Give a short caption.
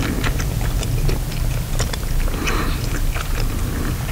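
A person chewing gum close to the microphone, with irregular small clicks of the mouth.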